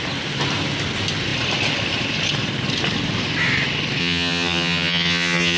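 Street noise with a vehicle engine running steadily, a few sharp clicks, and hiss that swells after about five seconds.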